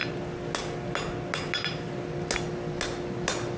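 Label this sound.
hammer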